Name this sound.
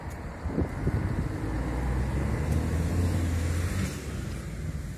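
street noise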